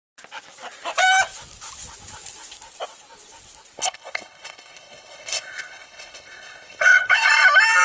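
Rooster crowing: a loud, drawn-out cock-a-doodle-doo that starts near the end. Earlier come a short high call about one and a half seconds in and soft clucking.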